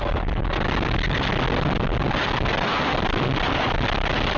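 A car ploughing off the road into deep roadside snow: a loud, steady rushing noise through the dashcam microphone, heaviest around the middle as snow sprays over the windscreen.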